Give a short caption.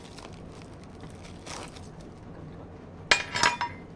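Small aluminium camping cookware knocking and clinking as it is handled. The pieces knock together now and then.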